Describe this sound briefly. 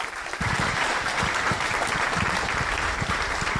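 Audience applauding.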